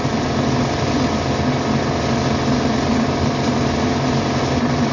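Kitchen cooking sounds from a steel pot of diced beef and onions on a gas hob: a steady low hum with a hiss over it. It starts abruptly just after the beginning and holds even throughout.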